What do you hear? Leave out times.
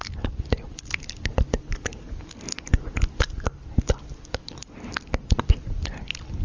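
Close-up crisp crunching and clicking, a dense irregular run of sharp little snaps over a low rumble, like chewing close to a microphone.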